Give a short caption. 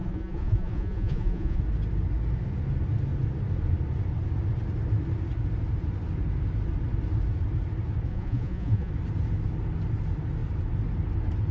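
Steady low rumble of a car travelling on a wet highway, heard from inside the cabin: engine and road noise.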